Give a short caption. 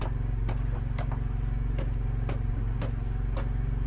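An engine on a fishing boat running steadily.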